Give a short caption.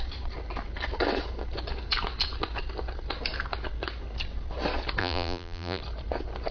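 Wooden chopsticks clicking and scraping against a ceramic bowl as rice and braised pork are shovelled in, with close-up eating and chewing sounds; many quick sharp clicks throughout.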